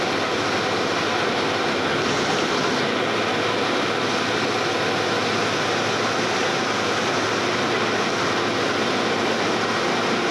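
Steady engine drone and tyre noise heard inside a city bus travelling at speed on a wet road.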